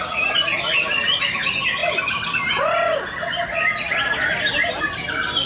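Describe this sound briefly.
Many caged white-rumped shamas (murai batu) singing against each other at once: a dense overlap of rising and falling whistles and fast repeated notes.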